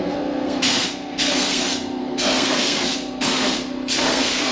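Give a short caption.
Harbor Freight paint spray gun hissing as it sprays, fed at around 60–65 psi.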